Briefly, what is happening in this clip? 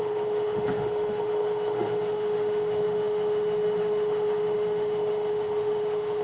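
Electric stand mixer running steadily on low with its flat beater turning in a steel bowl as flour is added: a constant motor hum.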